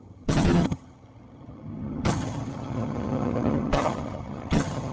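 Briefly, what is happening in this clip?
La Rosa Artist Fireworks aerial shells bursting in a steady string.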